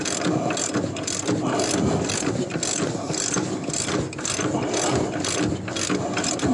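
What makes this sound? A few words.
ratchet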